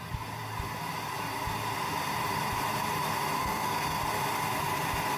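Pink noise test signal played through the car's factory stereo, an even hiss that swells louder as the volume is turned up and then drops away near the end. It is the test signal for checking whether the factory radio's frequency curve changes with volume.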